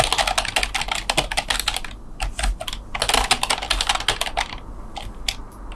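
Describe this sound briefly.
Typing on a full-size computer keyboard: several runs of rapid keystrokes, with slower, scattered key presses between them.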